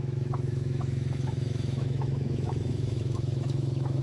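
An engine running steadily, a low pulsing hum, with a few light ticks over it.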